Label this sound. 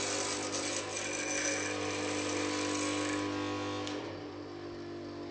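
power tool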